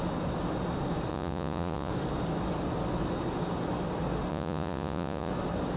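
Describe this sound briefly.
Airliner cabin noise during descent: a steady, unbroken low rush of engines and airflow, with a faint high steady tone above it.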